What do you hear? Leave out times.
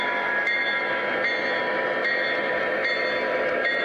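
O gauge model train of Conrail EMD GP30 diesel locomotives running past, with a steady running sound and held tones.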